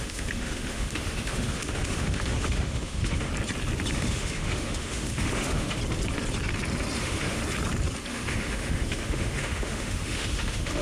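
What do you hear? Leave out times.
Mountain bike riding down a dirt trail: a steady rush of wind on the microphone, with tyre noise and many short knocks and rattles from the bike over bumps.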